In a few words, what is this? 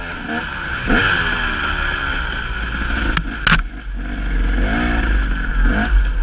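dirt bike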